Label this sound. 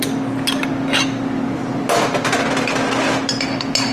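spoon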